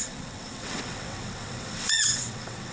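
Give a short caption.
A series of short, high-pitched squeaks, each rising and falling in pitch.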